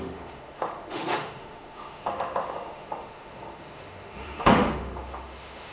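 Apartment front door with a metal hasp and bolt being worked: a click and a short metallic rattle of the latch, then several knocks, and then the door is shut with a loud bang about four seconds in.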